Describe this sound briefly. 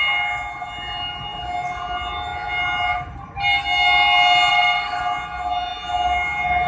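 HGMU-30 diesel locomotive sounding its multi-tone horn in four blasts.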